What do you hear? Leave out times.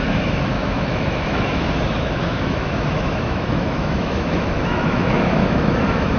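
Steady rumble of a Boeing 737-800's CFM56 jet engines heard from far off as the airliner rolls out and taxis after landing, blended with city traffic noise.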